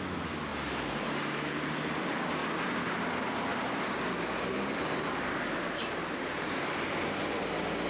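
Steady road traffic: cars driving past on a wide city road, tyre and engine noise. Near the end a truck's engine rises in pitch as it pulls away.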